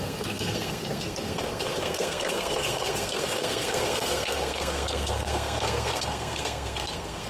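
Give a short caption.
Live-steam garden-railway locomotive running past with its train: a steady steam hiss and rapid clicking of small wheels over the rail joints.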